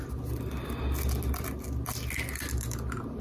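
An egg being handled and cracked over a glass mixing bowl: faint scattered clicks and crackles of shell, with one sharper tap near the end.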